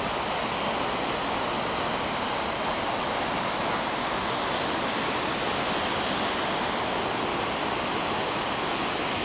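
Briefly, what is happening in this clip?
Mitarai Falls, a three-tiered waterfall about 25 m high, pouring into a gorge: a steady, loud rush of falling water.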